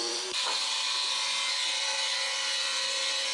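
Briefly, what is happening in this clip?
A power tool's motor running steadily with a constant hum and a hiss.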